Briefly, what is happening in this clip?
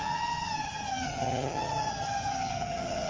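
Racing quadcopter's four DYS SE2205 brushless motors whining over wind rush on the onboard microphone.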